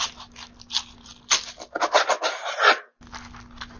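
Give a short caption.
Knife cutting down through a crunchy Hot Cheetos-crusted cheeseburger.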